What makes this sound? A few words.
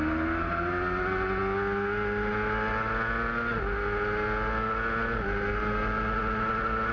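motorcycle engine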